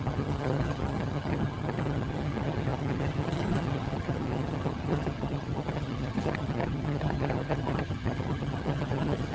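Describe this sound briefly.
Steam-hauled passenger train running, heard from an open carriage window: a steady rolling noise with many irregular clicks and clacks of the wheels on the track.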